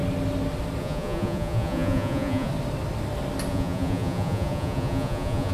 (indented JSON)
{
  "title": "Belfast, Belfast, Reino Unido - Soundwalk in a machine room",
  "date": "2013-11-20 14:47:00",
  "description": "An operating and yet quite human-emptied stokehold functioning in the basements of the engineering building at Queen's University",
  "latitude": "54.58",
  "longitude": "-5.94",
  "altitude": "23",
  "timezone": "Europe/London"
}